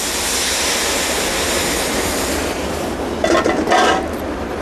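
Red burgundy wine hitting a hot pot of butter-sweated onions, sizzling with a steady hiss that fades after about three seconds as the wine deglazes the pan. A couple of short, sharper sounds follow near the end.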